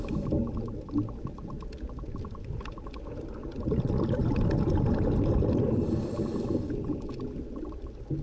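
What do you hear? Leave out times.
Underwater recording.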